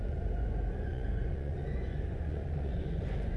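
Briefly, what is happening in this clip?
Rubber-tyred MP05 metro train running through a tunnel, heard from on board: a steady low rumble with a faint motor whine gliding up and down in pitch.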